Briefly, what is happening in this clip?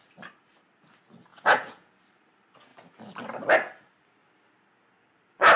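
Boxer dog barking in play.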